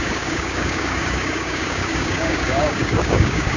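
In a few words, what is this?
4x4 engine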